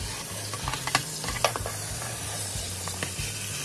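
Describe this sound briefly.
A plastic dishwasher filter and its mesh screen scrubbed with a toothbrush: light scratching and clicks.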